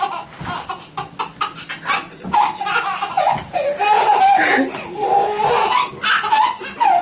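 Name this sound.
baby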